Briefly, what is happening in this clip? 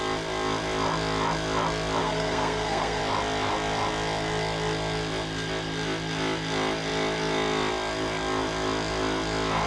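Handheld percussion massage gun running steadily against a patient's lower leg, its motor giving a continuous buzzing hum at a constant pitch.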